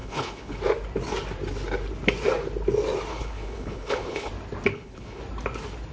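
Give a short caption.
Cut tripe being mixed with spice powders in a vessel: soft wet squelching with irregular clinks and knocks against the vessel.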